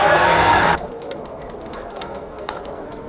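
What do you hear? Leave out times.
Voices at a baseball game: chatter from spectators and players over ballpark ambience.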